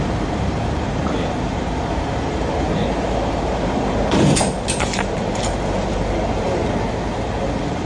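Chain-and-lever dent puller straining on a pickup's sheet-metal panel: a single sharp pop about halfway through, followed by a few lighter clicks, over steady background noise.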